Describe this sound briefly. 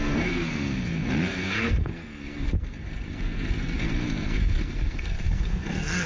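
Kawasaki KX250F four-stroke single-cylinder motocross engine under hard riding, revving up and falling back again and again as the rider works the throttle through the gears.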